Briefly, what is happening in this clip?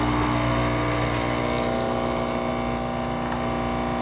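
Gaggia Classic espresso machine's vibratory pump buzzing steadily while pulling an espresso shot.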